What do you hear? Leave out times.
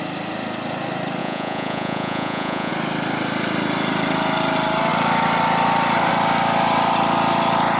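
John Deere LA105 riding lawn mower engine running under load as it tows a rider on a sled.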